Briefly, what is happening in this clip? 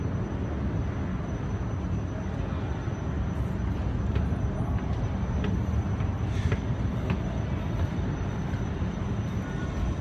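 Steady low rumble of an MRT station concourse, with a thin high whine over it and faint voices in the background.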